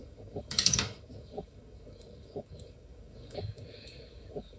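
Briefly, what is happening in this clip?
Scattered small clicks and taps of hard plastic parts being handled and worked loose from a bike light's cylindrical battery cell.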